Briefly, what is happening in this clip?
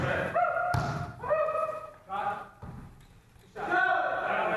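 A basketball bouncing on a hardwood gym floor in repeated short thuds, with players' voices calling out between and over the bounces, in a large echoing hall.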